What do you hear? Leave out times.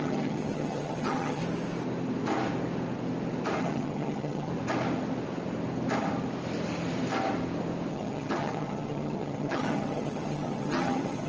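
Buffet sheet making machine running.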